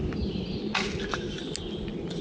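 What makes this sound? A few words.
batoning knife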